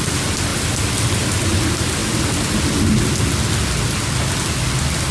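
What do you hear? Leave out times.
Steady heavy rain hissing, with sharp ticks of single drops close by. Low rolls of thunder swell and fade several times.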